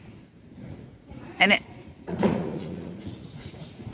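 A dog gives one short, sharp bark about one and a half seconds in, followed by a longer, louder voiced sound.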